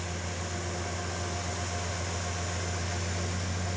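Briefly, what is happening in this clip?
Amtrak P32 locomotive pulling the Lake Shore Limited out of the station: a loud, steady low drone.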